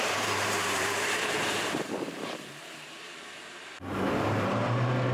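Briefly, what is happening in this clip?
1987 Mercedes G-Wagen 240GD's four-cylinder diesel engine accelerating, its pitch climbing and dropping back as the manual gearbox is shifted. The sound is cut together from several short clips that break off suddenly, some carrying mostly a rushing road and wind noise.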